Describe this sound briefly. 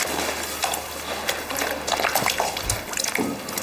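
Wet laundry being scrubbed and wrung by hand in a plastic basin of soapy water: irregular squelching and splashing.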